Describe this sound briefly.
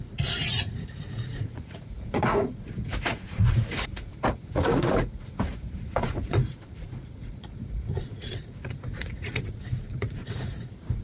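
Sharpening stone on the guide rod of a Sytools Beast fixed-angle knife sharpener stroked along the edge of a clamped chef's knife.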